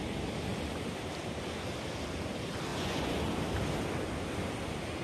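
Surf washing onto a sandy beach, a steady rushing noise that swells a little about three seconds in, with wind buffeting the microphone.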